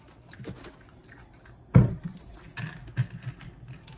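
Close-miked mouth sounds of chewing a crispy fried fish ball: wet clicks and lip smacks. There is one sharp thump about two seconds in, then more frequent smacking.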